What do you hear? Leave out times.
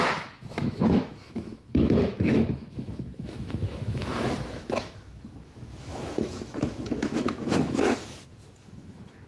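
Hard plastic Roomba parts being handled: irregular knocks, clacks and rubbing as dust bins and other parts are picked up, set down and moved about on a wood-look floor.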